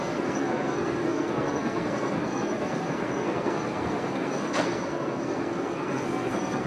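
CTC (crush-tear-curl) tea-processing machine running: its electric motor and cutting rollers make a steady mechanical clatter with a faint high whine, and a sharp click about four and a half seconds in.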